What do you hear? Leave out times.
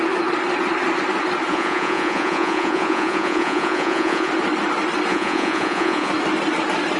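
Rope braiding machine running at speed: its bobbin carriers travelling round the track give a steady, dense mechanical clatter over a steady hum.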